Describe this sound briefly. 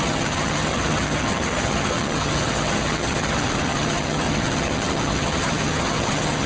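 Floodwater of a swollen creek rushing.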